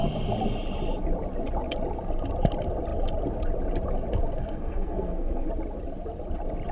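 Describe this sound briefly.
Scuba diver breathing through a regulator underwater.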